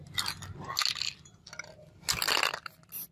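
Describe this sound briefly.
Toothbrush scrubbing rusty angle-grinder parts in a bowl of cleaning liquid.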